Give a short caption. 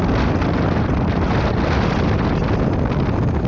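Heavy wind noise buffeting the microphone of a moving Honda Africa Twin CRF1000L DCT motorcycle, with the bike's parallel-twin engine running underneath.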